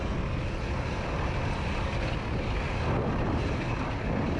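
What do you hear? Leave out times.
Enduro motorcycle being ridden.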